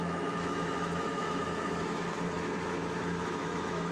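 Metal lathe running steadily with a constant humming drone from its motor and gearing while knurling a spinning steel workpiece.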